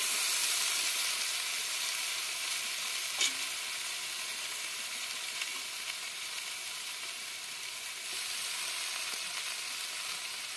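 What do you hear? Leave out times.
Cut bottle gourd pieces dropped into hot oil in a wok, sizzling.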